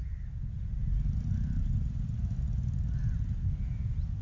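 Wind buffeting the microphone: a steady, loud low rumble that flutters in level. A few faint high chirps sound in the background.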